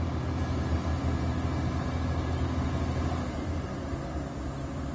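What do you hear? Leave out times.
Heavy machinery engine running steadily, a continuous low drone.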